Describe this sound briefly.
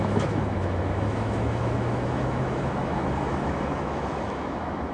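Railroad grade-crossing warning bell ringing steadily over the low rumble of a departing freight train.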